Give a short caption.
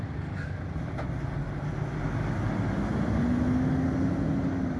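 Convoy of articulated lorries, the Ferrari team transporters, driving past one after another: their diesel engines running with tyre and road noise. The sound swells and fades as each truck goes by.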